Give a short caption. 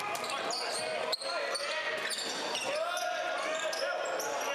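Basketball game in a large echoing hall: the ball bouncing on the hardwood floor, short high shoe squeaks, and voices of players and spectators throughout.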